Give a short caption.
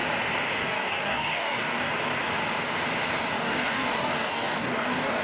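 Boeing 737-500 jet engines (CFM56-3 turbofans) running at taxi power, a steady rushing sound with a high whine.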